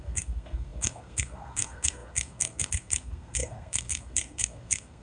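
Typing on a smartphone's on-screen keyboard: a quick, irregular run of about fifteen short, light clicks, one per key press, a few a second.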